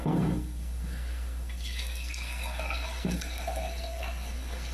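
Red wine being poured from a bottle into a stemmed wine glass: a faint pour of liquid into the glass lasting about three seconds, after a short knock near the start.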